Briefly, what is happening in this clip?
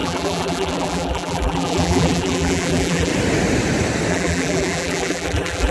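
Ocean surf washing onto a sandy beach.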